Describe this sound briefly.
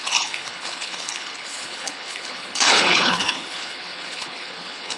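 Foil-lined plastic wrapper of a pack of cream sandwich biscuits crinkling as it is torn open and peeled back by hand.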